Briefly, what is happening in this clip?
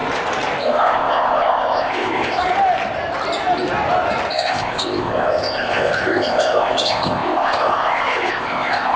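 Basketball game in a large gym: a ball bouncing on the hardwood court amid the crowd's steady voices and shouts.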